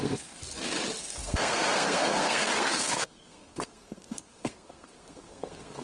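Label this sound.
motorcycle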